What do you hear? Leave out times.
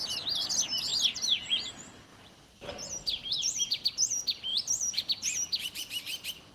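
Small birds chirping in a dense chorus of quick, downward-sweeping notes.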